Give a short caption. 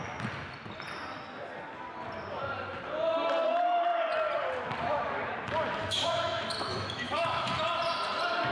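Live sound of an indoor basketball game: players' voices calling out, a basketball bouncing on the hardwood floor and sharp knocks on the court, echoing in a gymnasium.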